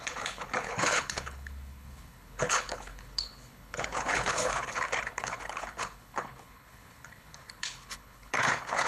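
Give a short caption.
Handheld electric nail file working the top coat off semi-permanent gel polish.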